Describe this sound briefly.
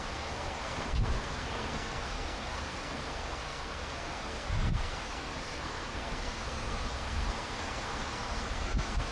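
Scattered sharp clicks and short low thumps of hands and parts being handled inside a clothes dryer cabinet, over a steady hiss.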